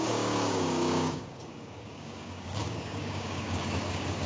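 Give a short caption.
Pro Stock 4x4 pulling truck engines at full throttle, hauling a sled down the track.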